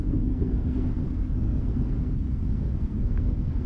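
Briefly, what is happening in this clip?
Wind buffeting the microphone over water rushing along the hull of an Albin Vega sailboat under sail.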